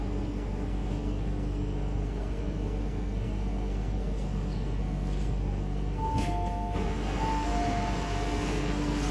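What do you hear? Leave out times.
Interior of an MTR Island Line Q-Train metro car running through the tunnel and slowing into a station: steady rumble with a low motor hum.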